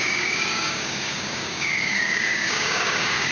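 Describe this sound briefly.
CNC metal-spinning lathe forming a 1/8-inch aluminum blank with a forming roller.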